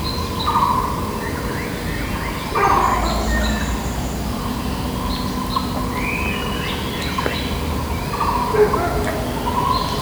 桃米里, Puli Township, Taiwan - In the woods
Birds called, In the woods, Bell
Zoom H2n MS+XY
Puli Township, Nantou County, Taiwan, 6 May 2016